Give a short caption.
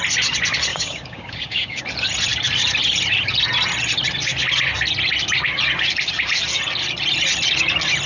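A crowd of small caged birds, budgerigars among them, chirping and chattering without a break, with a steady low hum underneath.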